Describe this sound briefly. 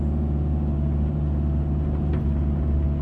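Kubota mini digger's diesel engine running steadily with its hydraulics working as the arm pulls fence posts out of the ground.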